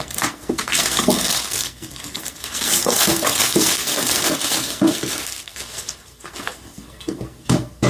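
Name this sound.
foil wrapper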